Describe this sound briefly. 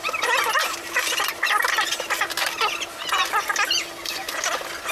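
Paper card and marker pens being handled: irregular rustling and scratching with many sharp clicks, over a faint steady hum.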